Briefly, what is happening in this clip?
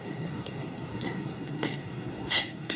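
Metal fork and spoon clinking and scraping against a plate while eating, in irregular sharp clicks, over a steady low hum.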